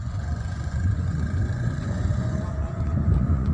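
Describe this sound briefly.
Steady low road and engine rumble inside a moving car's cabin.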